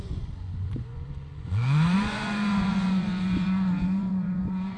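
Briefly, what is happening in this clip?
Snowmobile engine throttled up.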